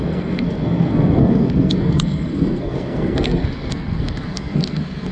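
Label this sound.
thunder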